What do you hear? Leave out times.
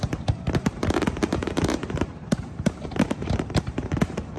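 Large aerial fireworks display.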